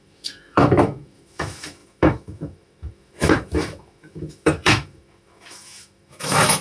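A large chef's knife cutting through a hard, peeled butternut squash on a plastic cutting board: a string of sharp knocks as the blade works through the dense flesh and strikes the board, then a short scraping sound near the end.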